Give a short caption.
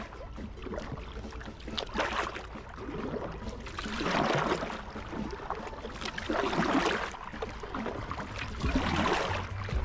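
Kayak paddle strokes.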